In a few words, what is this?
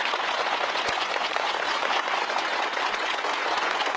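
crowd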